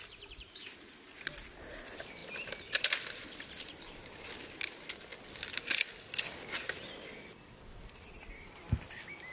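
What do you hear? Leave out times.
Dry brushwood branches rustling, scraping and clicking against each other as they are handled and bundled together, an irregular run of crackles with a few sharper snaps.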